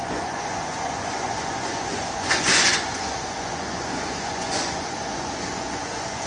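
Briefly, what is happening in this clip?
Automatic flatbed screen-printing machine running.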